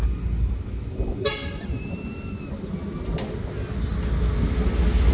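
Steady low rumble of a motor vehicle engine that grows louder toward the end, with one short high toot about one and a half seconds in.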